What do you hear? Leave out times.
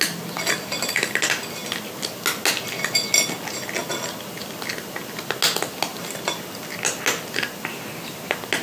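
A cat eating dry kibble from a small plate.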